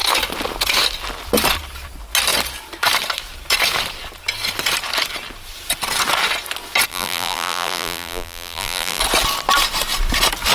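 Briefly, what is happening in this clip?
Steel garden rake scraping and dragging through loose soil and dry twigs in repeated crunching strokes.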